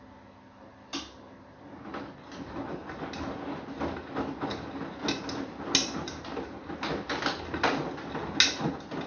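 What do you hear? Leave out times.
Beko WTK104121W washing machine drum turning and tumbling the load during its Anti Allergy wash.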